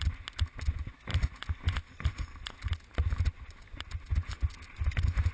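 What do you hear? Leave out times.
Mountain bike ridden fast down a bumpy dirt singletrack, heard from on the bike: wind buffeting the microphone in uneven gusts of low rumble, over constant rattling and knocking of the bike and tyres on the rough trail.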